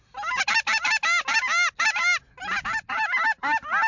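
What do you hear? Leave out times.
A large flock of snow geese calling together: a dense, loud chorus of many overlapping high-pitched honks, with a few brief breaks.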